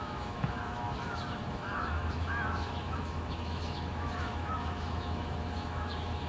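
Birds chirping and warbling in short repeated calls, with a steady low hum that comes in about one and a half seconds in.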